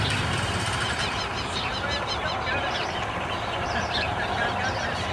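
Many short, quick bird chirps over a steady low rumble.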